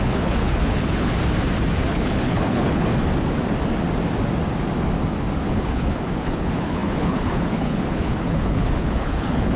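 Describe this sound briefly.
Sea surf washing onto a sandy beach as a steady rushing noise, with wind on the microphone.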